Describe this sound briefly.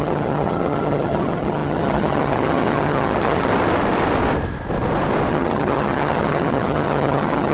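Electric motorcycle's Etek axial-field DC motor whining as the bike pulls away, its pitch climbing several times as it accelerates.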